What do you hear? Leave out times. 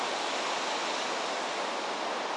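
Sea surf, small choppy waves breaking and washing onto a sandy shore, heard as a steady, even hiss.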